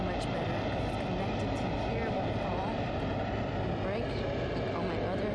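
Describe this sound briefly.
Portable white noise machine playing steady noise beside a baby's car seat, over the road noise of a moving car.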